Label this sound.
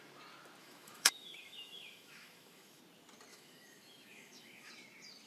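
birds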